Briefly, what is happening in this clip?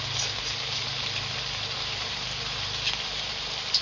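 Chopped garlic and chili sizzling in hot oil in a wok, with scattered pops and crackles.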